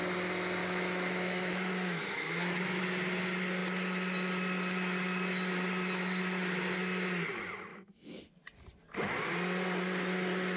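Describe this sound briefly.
Chainsaw with a narrow carving bar cutting into a small frozen log, running at a steady pitch.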